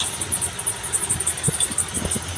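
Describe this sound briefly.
Heavy tipper trucks driving past on a road, engines running.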